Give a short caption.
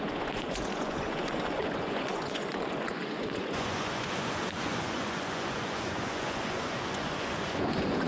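Moving river water rushing and lapping close to a raft, with wind buffeting the microphone at times.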